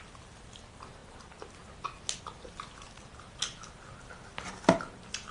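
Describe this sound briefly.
A person chewing and biting grilled chicken, with irregular sharp wet mouth clicks and smacks.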